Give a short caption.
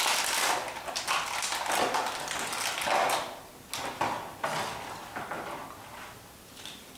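A thin plastic wrapper and a plastic water bottle crinkling and crackling as they are handled and pressed together while the wrapper is taped over the bottle's cut edge.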